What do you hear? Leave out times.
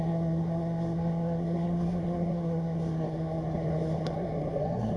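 Car engine heard from inside the cabin, running at a low steady speed with a couple of brief dips in pitch.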